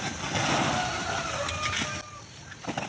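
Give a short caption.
Chickens clucking, short calls over scattered knocks and background noise.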